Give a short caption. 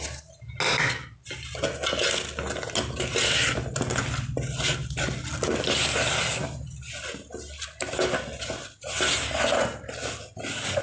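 A spatula stirring flour into egg batter in a metal mixing bowl.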